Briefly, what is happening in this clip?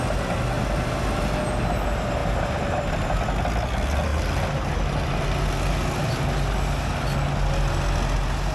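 Heavy engine of large machinery running steadily.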